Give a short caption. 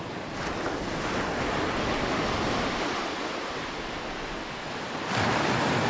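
Rushing, surf-like noise that swells and ebbs in slow surges.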